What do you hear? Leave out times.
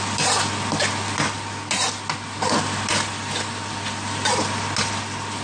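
A metal spoon scraping and knocking against a wok as chicken and onions are stirred in a thick frying spice sauce.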